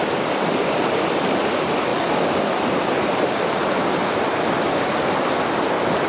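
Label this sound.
river rapids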